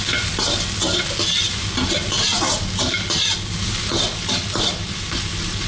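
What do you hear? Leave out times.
Chopped onions sizzling in hot oil in a wok, with a metal slotted spatula scraping and knocking against the pan as they are stir-fried.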